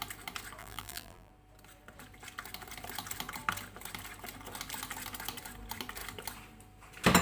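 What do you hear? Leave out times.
A fork beating a batter of eggs, cheese and grated pumpkin in an orange plastic bowl: quick, rapid clicking of the fork against the bowl.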